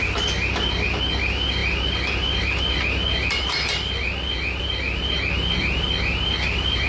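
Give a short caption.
Crankshaft grinding machine running with a steady low hum.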